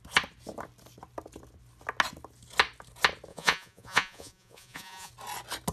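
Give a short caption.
Kitchen knife chopping peeled butternut squash into cubes on a plastic cutting board.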